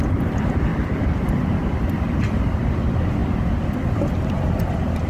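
Freshly cleaned goby being swished and rinsed by hand in water in a stainless steel bowl, a continuous sloshing with faint clicks, under steady wind noise on the microphone.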